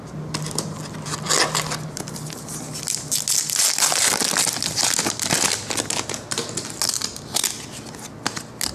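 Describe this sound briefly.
Trading cards being handled, with short sharp paper snaps and flicks.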